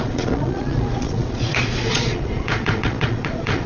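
Small plastic pot of Brusho watercolour crystals being handled: one sharp click, then a quick run of about six light clicks and taps near the end.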